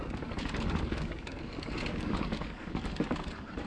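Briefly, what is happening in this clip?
Ride noise of a Specialized Kenevo e-mountain bike on a fast dirt singletrack descent: tyres rolling over dirt and roots, and chain and frame rattling with constant irregular knocks over a low rumble.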